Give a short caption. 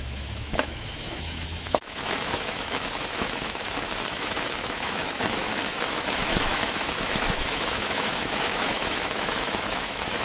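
Chicken hearts and peppers sizzling in a frying pan as they are stirred with a wooden spoon, with a few light knocks of the spoon on the pan.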